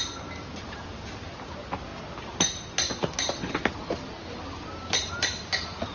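Sharp metallic clinks in short runs of about two to three a second, each with a brief high ring.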